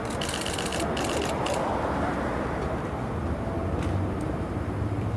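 Rapid runs of camera shutter clicks during the first two seconds, over steady street traffic noise; a vehicle's engine hums low through the second half.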